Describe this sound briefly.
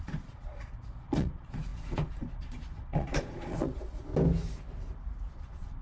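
A cardboard card box, its foam insert and a plastic-cased trading card handled with gloved hands: a few dull knocks and clacks.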